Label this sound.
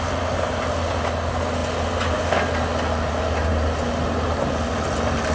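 bulldozer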